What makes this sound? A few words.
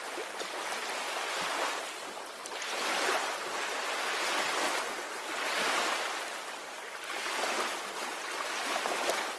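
ocean waves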